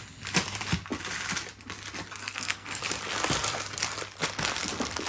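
Plastic wrappers of chocolate-bar multipacks crinkling and rustling as the packs are handled and pushed into a suitcase among clothes, in an irregular run of small crackles.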